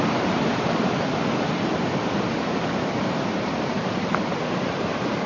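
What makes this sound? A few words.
waterfall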